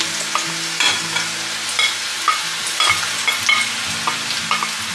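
Sliced mushrooms sizzling in hot oil in an enamelled pan while a wooden spoon pushes them off a plate and stirs them, with sharp knocks of the spoon against the plate and pan about once or twice a second.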